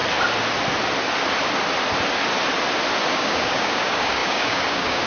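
Steady, even rushing hiss of wind moving through the trees and leaves.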